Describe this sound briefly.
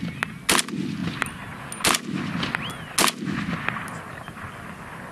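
Century Arms C308 semi-automatic battle rifle firing 7.62x51 rounds.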